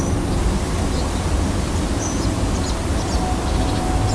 Evangelický kostel, Šonov u Nového Města nad Metují, Provodov-Šonov, Czechia - nahrávka u vstupu do kostela (ambient)
Nahrávka u vstupu do evangelického kostela ve Václavicích.
během festivalu Ars Poetica 2022
Severovýchod, Česko